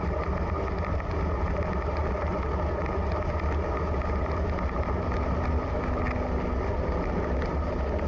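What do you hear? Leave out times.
Steady wind rush buffeting the microphone of a bicycle-mounted action camera, heaviest in the low end, as the road bike rides at speed on an asphalt road.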